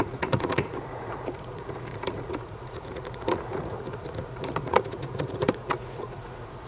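Scattered small clicks and scrapes of a screwdriver tightening a hose clamp over plastic drain tubing on a hose barb, over a steady low hum.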